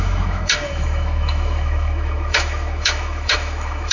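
Dashboard rocker switch on a Volvo wheel loader clicking about six times as the light switch is pressed on and off, over the steady low hum of the machine running.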